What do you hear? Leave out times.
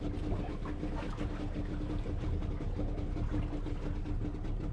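Small outrigger fishing boat's motor running steadily under wind and water noise.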